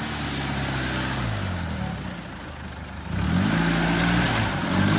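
Off-road 4x4's engine revved hard and held, dropping back about two seconds in, then revving up again a little past halfway, as it tries to climb a slope of loose soil.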